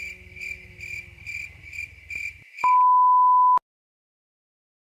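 A high chirp repeating about twice a second over a low hum. About three seconds in it gives way to a loud, steady one-second beep that cuts off sharply into dead silence.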